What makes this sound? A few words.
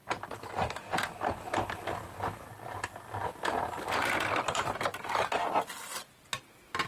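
die-cutting machine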